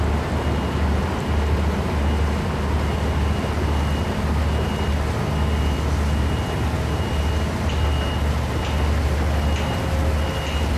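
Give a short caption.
Heavy diesel engine of a heavy-haul truck and modular trailer running steadily with a low drone, under a high warning beeper that repeats evenly throughout.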